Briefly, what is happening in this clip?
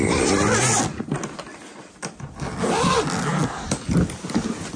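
Hard-shell carry-on suitcase being handled and tipped over on a bed: rustling and scraping of the plastic shell and spinner wheels.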